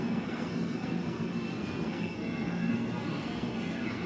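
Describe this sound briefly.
Airport terminal ambience: a steady low hum with the faint murmur of people's voices.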